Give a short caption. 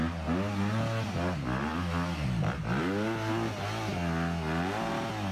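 Yamaha motocross bike engine revving hard, its pitch rising and falling again and again as the rider works the throttle and clutch to drive the bogged-down bike up a steep, rutted mud slope.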